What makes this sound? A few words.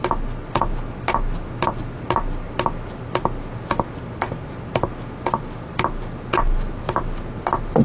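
footsteps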